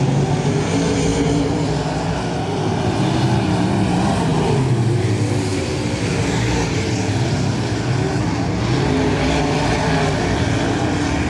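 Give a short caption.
Dirt modified race cars' V8 engines running hard around a dirt oval, their pitch rising and falling again and again as they lift and accelerate through the turns.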